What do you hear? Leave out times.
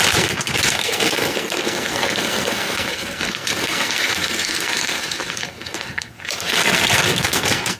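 A plastic granola bag crinkling as it is handled and opened, with dry granola pieces clattering as they are shaken into a fruit-filled blender cup. The noise comes in several bursts.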